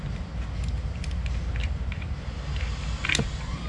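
Small plastic clicks and ticks as the relay board, wiring and plastic cover of a mini water booster pump are handled and pressed back into place, with one sharper click a little past three seconds in. A steady low rumble runs underneath.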